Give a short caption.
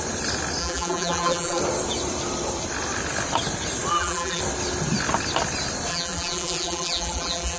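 Forest ambience.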